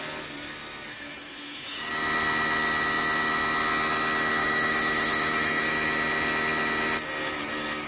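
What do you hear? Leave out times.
Mini wood lathe motor running with a steady whine while a wire is pressed against the spinning poplar handle in several bursts of friction rubbing, burning in a decorative line.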